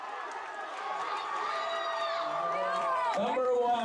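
Football crowd in the stands cheering and yelling as a long pass play goes for a touchdown, with several voices shouting over the noise.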